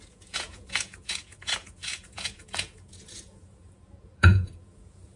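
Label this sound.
spice mill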